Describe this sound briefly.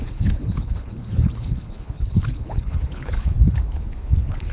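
Canoe being paddled with a double-bladed paddle: repeated paddle strokes and water against the hull, under a low wind rumble on the microphone.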